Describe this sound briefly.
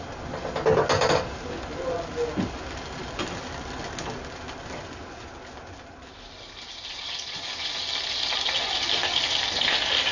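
Butter sizzling in a small stainless steel saucepan.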